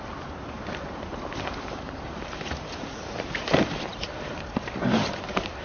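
Footsteps and the rustling of a quilted external windscreen cover being unfastened and pulled off a motorhome's cab, with one louder rustle about three and a half seconds in.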